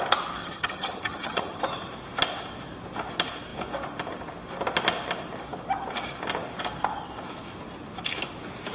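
Irregular small clicks and taps from hands working a PG9 cable gland on a dry box, feeding wires through it and tightening its cap down onto them.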